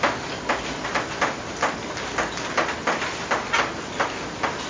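Chalk writing on a blackboard: a quick irregular run of short taps and scratches, about three or four a second.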